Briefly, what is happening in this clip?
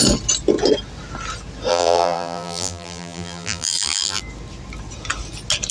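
Metal clicks and clinks of two old adjustable wrenches against a stuck quick-connect fitting and ball valve as the fitting is worked loose, coming in scattered bursts.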